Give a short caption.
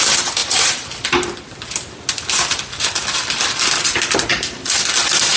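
Crafting materials being handled off-camera: irregular crinkling and rustling, as of sheets and packaging being sorted through by hand.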